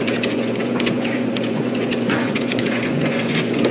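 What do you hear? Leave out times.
Keys being pressed on a computer keyboard: scattered, irregular soft clicks over a steady low hum.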